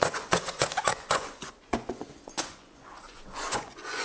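Tear strip of a cardboard shipping box being pulled open: a quick run of sharp ripping and crackling for about two and a half seconds, then a softer rustle as the flap is lifted near the end.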